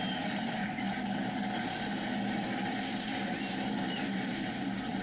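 The Monster Patrol monster truck's engine running steadily at low speed, a dense, even rumble with no sharp revs.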